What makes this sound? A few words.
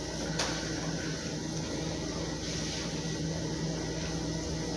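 hum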